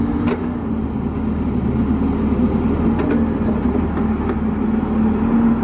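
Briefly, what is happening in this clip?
Kato HD512E crawler excavator's diesel engine running steadily under load while it works the arm and bucket, digging and dumping soil. A few sharp knocks sound over the drone.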